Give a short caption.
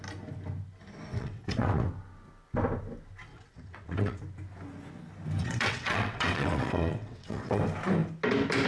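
Irregular knocks, bumps and scraping as a sofa's welded metal frame, its wooden slats and a long board are shifted and lifted by hand, wood clattering against wood and metal.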